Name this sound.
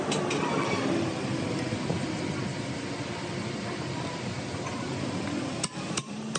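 metal knocks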